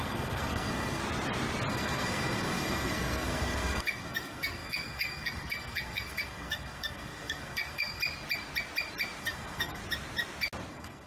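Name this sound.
palm squirrel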